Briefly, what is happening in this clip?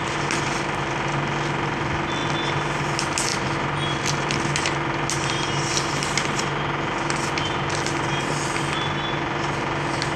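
A sheet of paper crackling and rustling as it is handled and creased into a paper airplane, in short scattered clicks, over a steady low hum.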